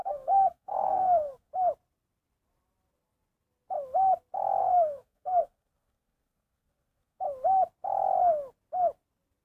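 Spotted dove (tekukur) cooing its 'kuk satu' call three times, one phrase about every three and a half seconds. Each phrase is a quick double coo, a longer falling coo and a single short closing note. The calls stop a couple of seconds before the end.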